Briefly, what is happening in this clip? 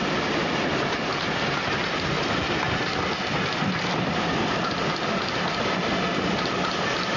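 Passenger coaches rolling past close by, wheels rumbling and clicking on the rails.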